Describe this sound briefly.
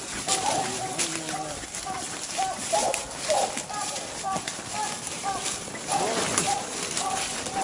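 Coonhounds barking treed, a steady string of short barks.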